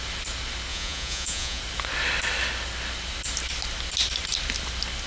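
A few scattered computer mouse clicks, the loudest about four seconds in, over a low steady hum.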